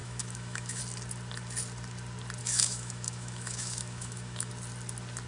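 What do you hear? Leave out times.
Horsfield's tortoise biting and tearing a hand-held leafy green, heard as small crisp clicks and crunches in two bouts.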